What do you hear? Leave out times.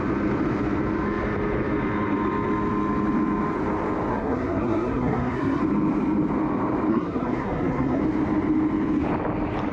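Jet ski engine running at steady cruising throttle, with the rush of water and wind over the hull.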